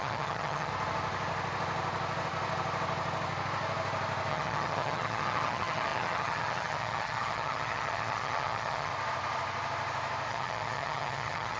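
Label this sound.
motorcycle engine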